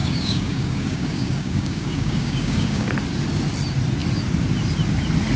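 Steady low rumble of wind and rough surf on a rocky shore, with a few faint short bird chirps and a single light click about two and a half seconds in.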